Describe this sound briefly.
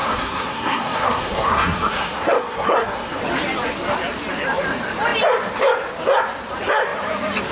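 A dog barking in short, sharp barks, about seven in all.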